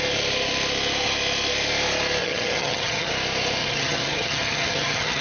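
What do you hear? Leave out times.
TDR 300 Chinese dirt bike's engine running steadily as the bike is ridden along a dirt single track.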